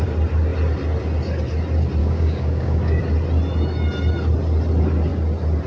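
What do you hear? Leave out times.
Steady low rumble inside an enclosed cable car gondola cabin travelling along its cable, its loudness fluttering unevenly.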